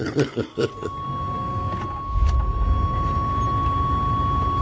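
Vehicle engine running, a low rumble that comes in about two seconds in, with a steady high tone held for about four seconds that cuts off near the end.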